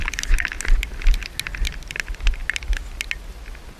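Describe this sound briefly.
Rustling and footstep noise from a body-worn action camera as the wearer walks through wet grass.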